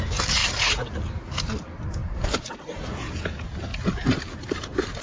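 Rustling and scraping from handling fishing gear, a rope and a plastic pouch, over a low rumble. Two louder rustling bursts come about half a second in and at the end, with small clicks between.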